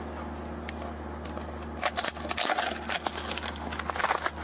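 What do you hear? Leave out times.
Rustling, scraping and knocking as items are handled and shifted inside a semi-truck cab, over a steady low hum.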